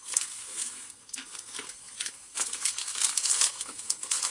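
Candy wrappers and packaging rustling and crinkling as someone rummages through a stash of sweets, in scattered bits at first and then dense and louder from about two and a half seconds in.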